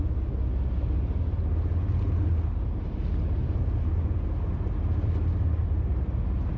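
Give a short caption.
Steady low rumble of wind buffeting the microphone.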